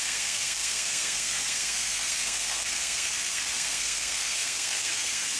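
Steady, even hiss of water, with no separate sounds standing out.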